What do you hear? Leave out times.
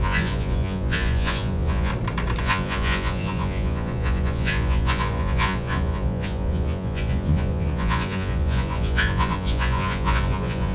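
Scattered light plastic clicks and rattles as a ring light is handled and fitted onto a tripod stand and its cable is untangled, over a steady low hum.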